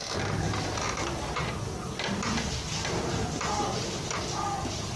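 Marker pen writing on a whiteboard: light, irregular taps and short scratchy strokes of the tip as letters are formed.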